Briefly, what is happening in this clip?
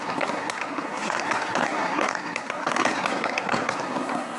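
Fireworks going off: a rapid string of sharp pops and crackles from bursting aerial effects.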